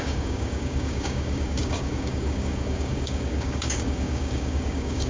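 Scattered small clicks and taps of a tweezer tip and plastic and metal clips as a Pioneer double-DIN car stereo's casing and front panel are pried apart, the sharpest click near the start, over a steady low hum.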